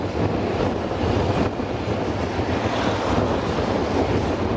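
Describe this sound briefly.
Engine of a farm vehicle running at a steady speed, with wind noise on the microphone.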